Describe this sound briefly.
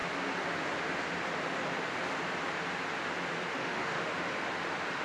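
A steady, even rushing noise, like a hiss, that holds unchanged throughout.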